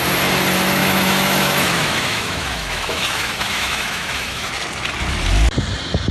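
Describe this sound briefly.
Subaru Forester's flat-four engine revving up and held at high revs while the car spins donuts on loose, leaf-covered dirt, with a steady hiss of spinning tyres and flung dirt.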